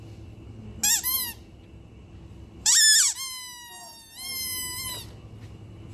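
Squeaky shopping trolley wheel: a short run of quick rising-and-falling squeaks about a second in, then a loud squeal about three seconds in that carries on as a long, slightly falling whine for about two seconds.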